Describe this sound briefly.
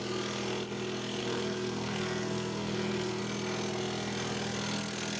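A 305 variable-frequency tobacco cutting machine runs steadily as it shreds leaf tobacco.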